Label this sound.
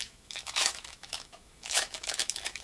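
foil wrapper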